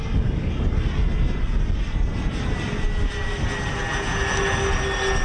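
Twin electric motors and propellers of an RC P-38 Lightning model plane flying overhead. A steady whine comes in about two seconds in and sinks slightly in pitch, over a gusty wind rumble on the microphone.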